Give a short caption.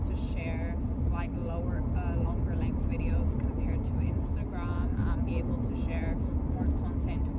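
A woman singing inside a moving car's cabin, her wavering voice over the steady low rumble of road and engine noise.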